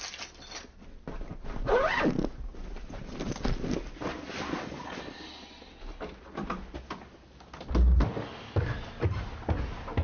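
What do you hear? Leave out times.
Getting-dressed handling sounds: clothing rustling, a zipper and keys jangling in a series of short scratchy bursts.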